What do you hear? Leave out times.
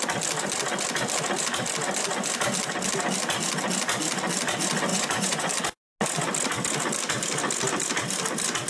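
Antique Massey-Harris kerosene stationary engine running, with a rapid, even clatter of firing and valve gear. It is not a hit-and-miss engine, so it fires steadily with no coasting gaps.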